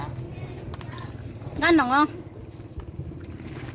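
A vehicle engine idling steadily, with one short voice sound about halfway through.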